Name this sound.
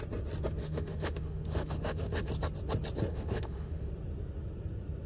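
scratch-off ticket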